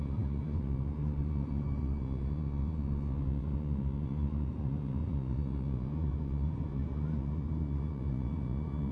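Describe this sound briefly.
Cabin noise of a Boeing 737 MAX 8 beside its CFM LEAP-1B engine during climb-out: a loud, steady engine and airflow drone with a few faint steady whining tones above it.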